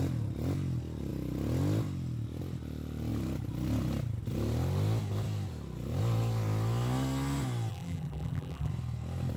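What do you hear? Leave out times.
Rusi trail motorcycle engine revved hard again and again under load.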